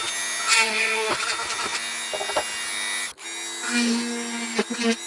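Corded rotary tool running at a steady high speed, its bit cleaning out freshly drilled holes in a 3D-printed plastic boat hull: a steady motor whine. It breaks off for an instant about three seconds in and comes back at a slightly different pitch.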